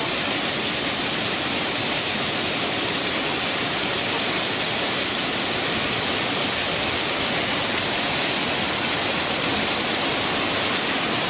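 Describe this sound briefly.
Heavy rain falling steadily.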